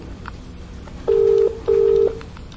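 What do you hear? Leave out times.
British telephone ringing tone (ringback) from a phone's loudspeaker as an outgoing call rings out unanswered.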